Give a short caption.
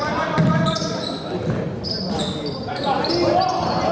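Basketball being dribbled on a hardwood gym floor during live play, repeated bounces echoing in a large hall, with voices calling out over the game.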